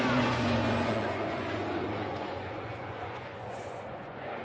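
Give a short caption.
Pilatus PC-9/A turboprop aircraft flying past overhead in formation, their engine and propeller drone dropping in pitch as each wave of aircraft passes.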